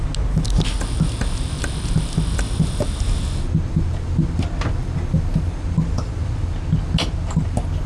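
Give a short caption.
Irregular small clicks and taps.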